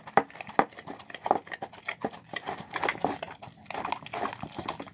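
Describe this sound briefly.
Dog eating a meal of chicken, rice, cabbage and apple from a bowl: a quick, irregular run of wet chewing and smacking clicks.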